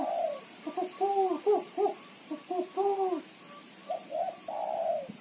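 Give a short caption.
Female spotted dove (tekukur) giving its rapid chattering 'ketrekan' call.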